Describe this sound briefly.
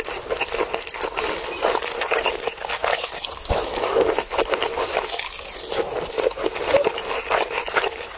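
Close-miked eating sounds of black bean sauce noodles being slurped and chewed, mouthful after mouthful, as a dense run of wet clicks.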